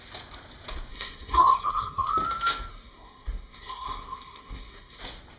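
A few short whistled notes, stepping up in pitch, then two softer, lower held notes, with crinkling paper and small clicks around them.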